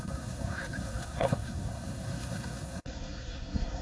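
A single sharp clack of rock knocking against rock about one and a half seconds in, as a riprap stone is moved underfoot or by hand, over faint wind rumble on the microphone. The sound drops out for an instant near the end.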